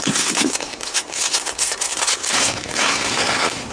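Clear plastic sleeve crinkling and rustling as it is peeled off a framed plaque, with one louder crinkle about two and a half seconds in, dying away near the end.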